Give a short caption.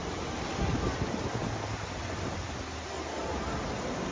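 Water rushing steadily out of a water slide's outlet into its splash pool.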